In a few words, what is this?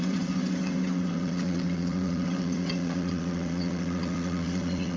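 excavator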